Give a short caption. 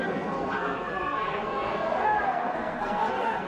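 Many voices shouting and calling at once, as rugby spectators and players do during play, with no single speaker standing out.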